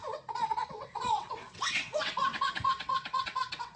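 Baby laughing in quick runs of short, repeated high-pitched giggles.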